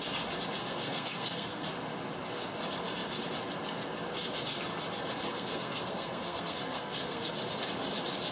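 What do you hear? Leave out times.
Sandpaper rubbed by hand on a rust-stained painted steel trailer rim, a fast back-and-forth scratching that scuffs the old finish down for repainting. The scrubbing stops briefly several times.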